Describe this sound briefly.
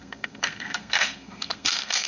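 Clicks and clacks of a Glock pistol being reassembled by hand as the steel slide is fitted and slid back onto the polymer frame.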